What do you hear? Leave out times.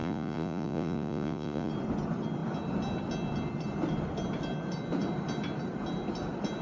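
Narrow-gauge steam train running along its track as heard aboard: a steady rumble of wheels on rail with thin high-pitched tones coming and going.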